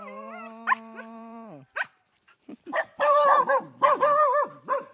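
Dog vocalizing in play: one long held, howl-like whine of almost two seconds, then after a short pause a string of wavering whines and yips.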